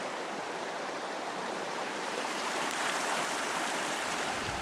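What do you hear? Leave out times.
Mountain creek running over rocks between snowbanks.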